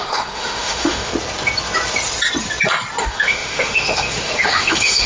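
Badminton doubles rally: the shuttlecock is struck back and forth by rackets in sharp, irregular clicks, mixed with short squeaks of players' shoes on the court floor.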